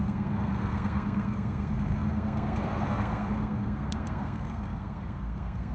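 Steady low engine rumble, with a sharp click about four seconds in.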